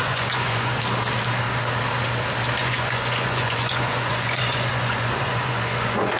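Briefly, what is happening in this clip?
Paper craft cutouts being handled and sorted on a table: scattered light rustles and small clicks.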